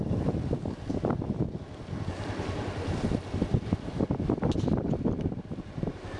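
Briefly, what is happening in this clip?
A motor vehicle running as it moves along a road, with gusty wind buffeting the microphone over a steady low rumble.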